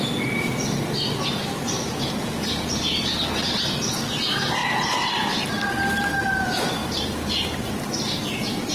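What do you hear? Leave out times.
Small birds chirping over and over in short, quick notes.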